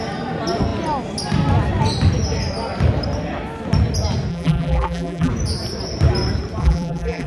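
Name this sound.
basketball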